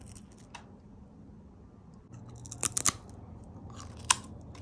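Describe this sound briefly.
Ridged potato chips bitten and chewed close to the microphone.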